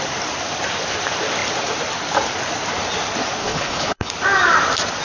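Steady hiss of outdoor background noise. About four seconds in there is a brief dropout and click, then a short pitched call of about half a second, and a sharp click just after it.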